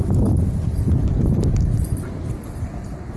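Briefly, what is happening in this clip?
Two Airedale terriers playing together.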